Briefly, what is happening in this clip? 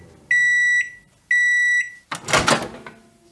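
Microwave oven finishing its cycle: its running hum winds down and drops in pitch.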